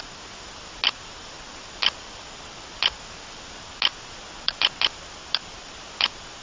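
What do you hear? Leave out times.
Computer mouse clicking.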